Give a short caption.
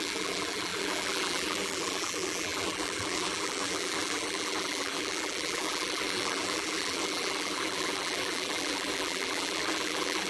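Blow dryer blowing air steadily onto a wet dog's coat: an even, unbroken rushing hiss.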